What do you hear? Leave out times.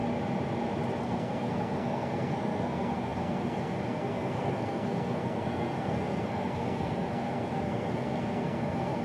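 John Deere Class 9 combines running under load while harvesting wheat.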